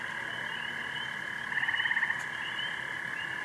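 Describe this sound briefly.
Night frog chorus from a swamp: many short high chirps overlapping throughout, two long steady trills, and several short louder calls breaking in.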